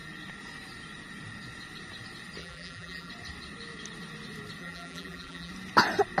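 A person coughs near the end, one sharp burst followed by two quicker, weaker ones, over a quiet steady outdoor background with a thin high tone.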